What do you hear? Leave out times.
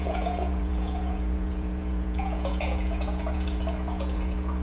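Water pouring from a tall aluminium can into a glass boot mug, splashing and gurgling as the boot fills, over a steady low hum.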